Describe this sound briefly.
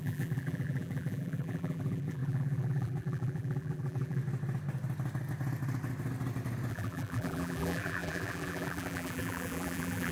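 Ski-Doo snowmobile's two-stroke engine running steadily at idle.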